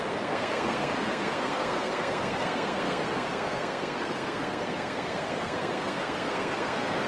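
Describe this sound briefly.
River water rushing over rapids: a loud, steady whitewater rush that does not change.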